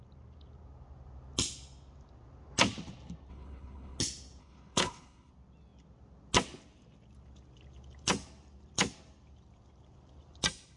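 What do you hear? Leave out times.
AEA HP SS Plus semi-automatic .25-calibre PCP air pistol firing a ten-round magazine.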